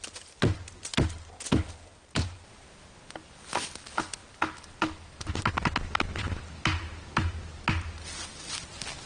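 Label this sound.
hatchet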